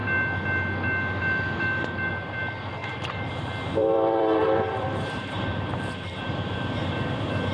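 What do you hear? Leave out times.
Norfolk Southern GE AC44C6M diesel locomotives blowing their multi-chime air horn.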